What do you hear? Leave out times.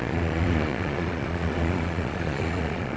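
An IRT subway train running on the elevated steel structure, its sound slowly fading.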